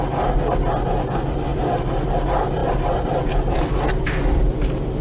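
Charcoal stick scratching across sketchbook paper in quick back-and-forth shading strokes.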